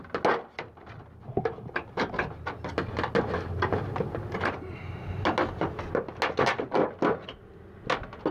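A flat pry bar knocking and scraping against old aluminum gutter and drip-edge metal as it is worked behind the gutter to pry out a nail. It makes a run of sharp, irregular metallic clicks and knocks.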